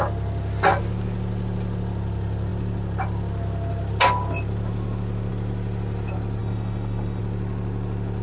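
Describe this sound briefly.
CAT 303C CR mini excavator's diesel engine running at a steady hum while the arm works brush, with a few sharp knocks and clanks.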